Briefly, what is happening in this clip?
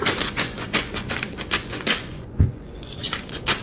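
Hand-twisted salt and pepper grinders grinding over raw pork chops: two long runs of rapid ratcheting clicks.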